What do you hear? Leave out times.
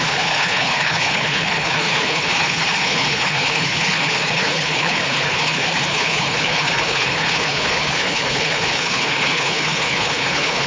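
Jet airliner engines running steadily, a continuous loud rushing noise with a low steady hum and a faint high whine.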